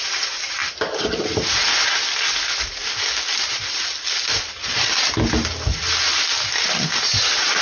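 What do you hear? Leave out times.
Bubble wrap crinkling and rustling as it is cut open and pulled away from the albums, with a few sharp clicks and low knocks.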